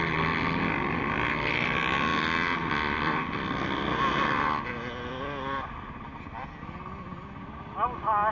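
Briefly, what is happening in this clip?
Motocross dirt bike engine heard from on board, revving up and down as it is ridden along the track, mixed with wind noise.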